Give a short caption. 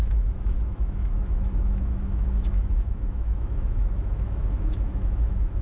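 A car driving at steady speed: a constant low rumble of engine and road noise.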